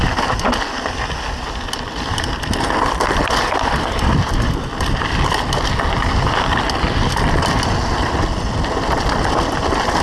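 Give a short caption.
Mountain bike rolling fast down a dry dirt trail: tyres crunching over dirt, leaf litter and loose stones, with the bike rattling and a scatter of sharp knocks from bumps.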